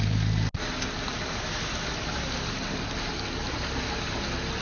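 Boat engine noise: a steady low engine hum that breaks off abruptly under a second in, followed by a steady rushing wash of engine and water noise.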